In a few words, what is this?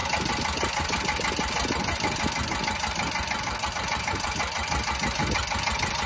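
boat engine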